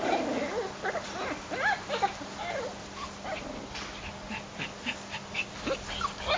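Puppies whimpering and yipping: many short high-pitched calls that rise and fall, coming in quick succession.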